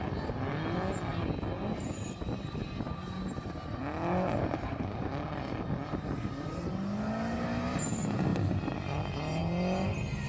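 Drift car's engine revving hard, its pitch climbing and dropping several times as the car slides sideways around the course, with tyres squealing on the tarmac.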